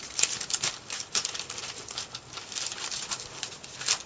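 Crumpled kitchen aluminum foil crinkling in soft, irregular little crackles as fingertips press and rub it down onto a glued cardboard shape.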